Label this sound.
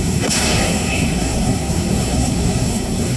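golf club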